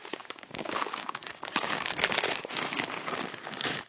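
Packing material crinkling and rustling, dense and irregular with small crackles, as a boxed engine stand and its parts are unpacked; it breaks off abruptly just before the end.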